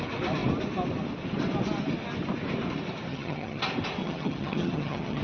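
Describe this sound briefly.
Wind buffeting the microphone in a steady rumble, over indistinct voices of people talking, with a couple of short clicks.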